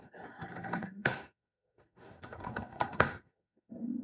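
Typing on a computer keyboard: two quick runs of key taps, each ending in a single louder keystroke.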